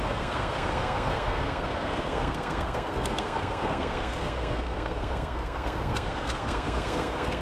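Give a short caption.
Steady rushing noise of wind on the action camera's microphone, mixed with the roll of 4-inch tubeless fat-bike tyres over groomed, corduroy snow as a pack of riders pedals along.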